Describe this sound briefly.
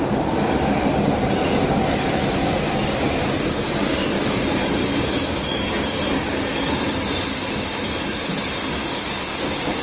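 Stockholm Metro C6 subway car in motion, heard from inside the car: a steady running rumble and hiss from the wheels on the track.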